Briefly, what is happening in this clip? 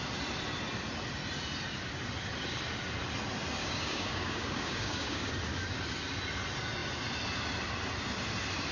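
Double-stack intermodal container cars of a freight train rolling past at speed: a steady rumble of steel wheels on rail with clickety-clack over the joints.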